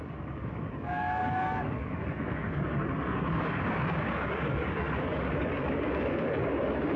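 Streamlined LNER A4 steam locomotive and its train approaching and running past at speed: a rumble that grows louder, with one short blast on the locomotive's multi-note chime whistle about a second in.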